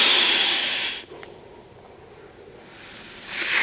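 Air hissing through the Vaptio Solo F2 vape pen as it is drawn on: turbulent and on the loud side. It fades out about a second in, followed by a faint click. After a pause, a softer breathy exhale comes near the end.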